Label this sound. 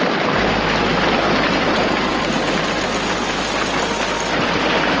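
rain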